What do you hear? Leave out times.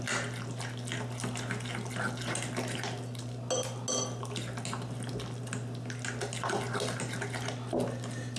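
A metal utensil clinking and scraping against a glass mixing bowl in scattered, irregular taps as a wet flour-and-salt-cod batter is stirred, over a steady low hum.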